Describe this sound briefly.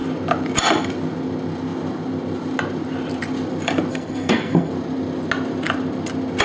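Metal spoon scraping and tapping in a wire-mesh sieve as icing sugar is sifted, in quick clusters.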